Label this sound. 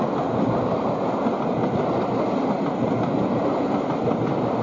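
steam train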